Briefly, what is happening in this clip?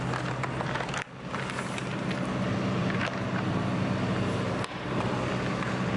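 A large paper chart rustling and crackling as it is handled and pressed flat against a chalkboard, with scattered sharp crinkles, over a steady low hum.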